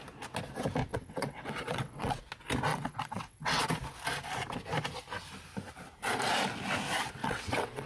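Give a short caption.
Cardboard box being opened and handled: flaps and sides scraping and rubbing.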